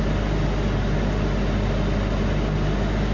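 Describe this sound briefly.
A steady low machine hum, unchanging throughout, with a constant drone underneath.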